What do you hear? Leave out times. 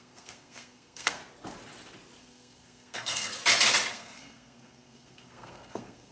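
A glass baking dish going into an oven: light clicks and knocks.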